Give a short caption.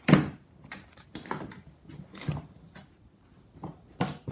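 A kitten playing with a cardboard shoe box: irregular knocks, thumps and short scrapes as the box is batted, pushed and jostled on the floor.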